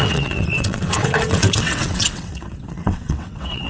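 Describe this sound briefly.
Scattered clicks and knocks from handling a Toyota cartridge oil filter and its housing.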